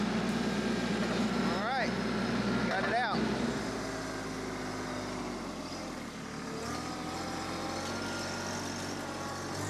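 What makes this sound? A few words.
tractor engine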